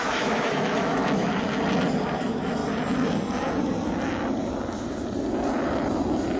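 F-104 Starfighter's J79 turbojet roaring steadily as the jet flies past, its pitch falling near the start as it goes by.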